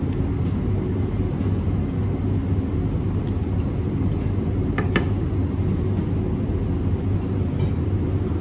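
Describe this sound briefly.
Steady low background rumble.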